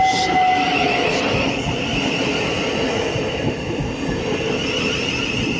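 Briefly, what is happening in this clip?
Two electric multiple-unit trains, a Southern Class 377 and a Thameslink Class 700, passing close by: wheels running over the rails under a steady high whine.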